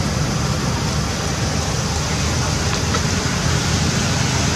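Steady low outdoor background rumble, even throughout, with no distinct calls or impacts.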